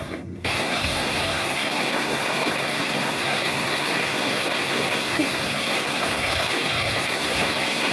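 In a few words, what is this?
creek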